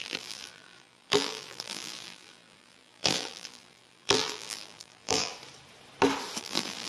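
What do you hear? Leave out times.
Cold Steel Trail Hawk tomahawk chopping a small log.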